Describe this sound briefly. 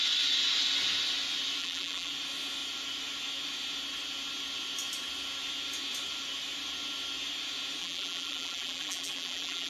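Märklin model train running on the layout's track: a steady whirring rolling hiss with a low hum underneath.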